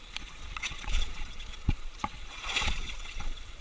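Sea water sloshing and lapping close to the microphone, with a few sharp knocks and clicks from handling, the sharpest about two seconds in.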